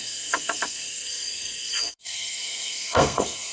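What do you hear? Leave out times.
Blows knocking a timber beam down into the joint at the top of a wooden post in a house frame. A few lighter taps come first.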